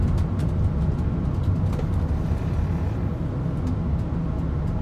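Cabin sound of an MCI D4500CT coach slowing in traffic: a steady low drone from the engine and drivetrain, with light clicks and rattles of the interior fittings. Two short high beeps come near the end.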